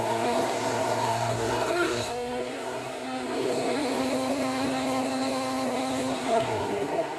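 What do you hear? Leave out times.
Scheppach HMS 850 planer-thicknesser running with a steady whine.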